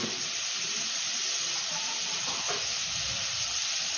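Chopped onion frying in hot olive oil in a pan: a steady sizzle, with a single knock just after the start.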